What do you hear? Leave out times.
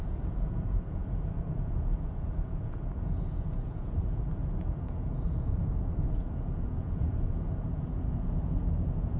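Steady low rumble of a car driving at road speed, heard from inside the cabin: tyre and engine noise on the highway.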